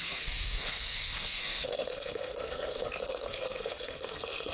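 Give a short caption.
Water pouring and trickling.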